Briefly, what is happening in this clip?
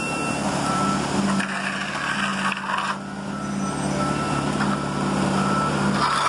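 A concrete mixer truck's diesel engine running steadily while concrete is poured down its chute, with a reversing alarm beeping at an even pace through the first two-thirds.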